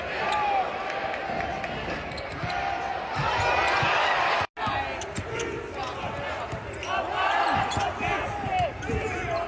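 Basketballs bouncing on a hardwood arena court, with players' voices echoing in the hall. The sound drops out for a moment about four and a half seconds in.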